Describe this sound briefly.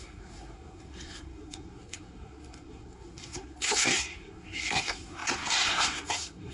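Stiff paper postcards and a folded card being handled with knit gloves: small ticks and rustles.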